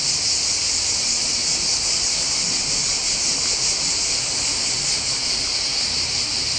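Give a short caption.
Steady, dense chorus of cicadas buzzing in summer trees, starting suddenly.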